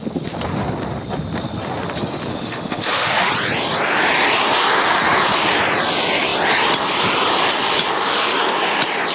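Several sharp clicks of a long-nosed utility lighter being triggered, which fails to ignite the fuel. Behind them, a loud steady rushing noise sets in about two and a half seconds in, its pitch sweeping up and down.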